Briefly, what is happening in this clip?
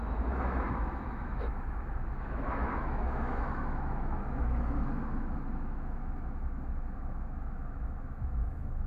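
Road traffic heard from inside a car stopped at a crossing: about eight vehicles go by one after another, each a swelling whoosh of tyres and engine.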